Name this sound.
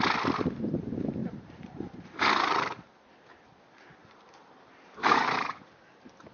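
horse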